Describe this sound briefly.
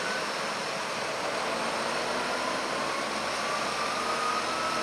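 John Deere 6250R tractor's six-cylinder diesel running under load as it tips a trailer of maize silage.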